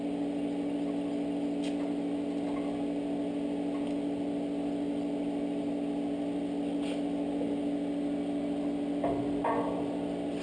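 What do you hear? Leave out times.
TIG welder running a steady electrical hum while tack-welding 4130 chromoly steel tubing.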